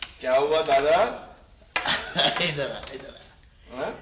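A person's voice in two short phrases, with a few sharp clicks.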